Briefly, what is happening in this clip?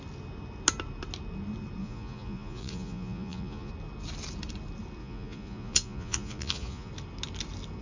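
Self-adjusting wire stripper snapping shut as it strips insulation off red wire.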